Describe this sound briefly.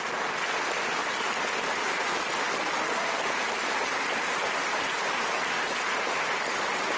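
Large audience applauding, a loud, dense, unbroken clapping that holds steady throughout.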